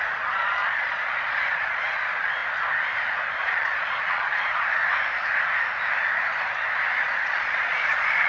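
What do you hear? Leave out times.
A breeding colony of Mediterranean gulls and black-headed gulls calling in a dense, unbroken chorus of overlapping cries, with the Mediterranean gulls' display calls among them.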